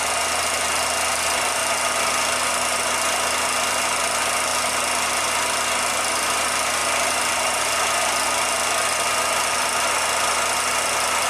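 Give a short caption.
Steady, unchanging machine hum and hiss with a few constant tones. It does not come from the filmed scene, whose film carries no sound.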